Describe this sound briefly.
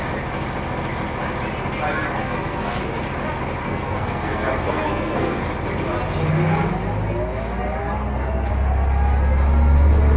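Inside an Orion VII hybrid-electric transit bus standing with its drivetrain running: a steady hum with several constant tones.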